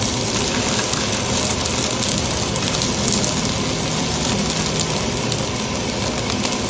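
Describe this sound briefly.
Scored sausages sizzling in oil in a nonstick frying pan, a steady frying hiss.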